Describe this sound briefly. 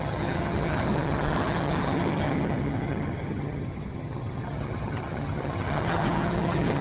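Small sea waves washing in over shoreline rocks and splashing against them.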